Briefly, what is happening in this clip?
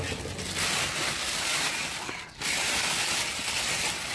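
A thin plastic bag lining the chopper's catch bin crinkling and rustling as it is handled and pulled open.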